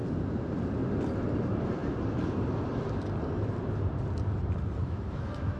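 Steady low rumble of outdoor city street ambience, picked up while walking, with faint scattered ticks.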